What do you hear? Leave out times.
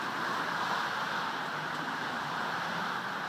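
Steady motorway traffic noise: cars and vans passing at speed.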